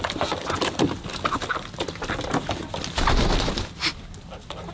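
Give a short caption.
Farm poultry calling.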